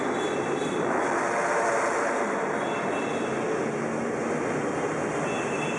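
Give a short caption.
A dense stream of motorcycles riding past inside a road tunnel, their many engines blending into one steady, loud din, with now and then a single engine revving up and down.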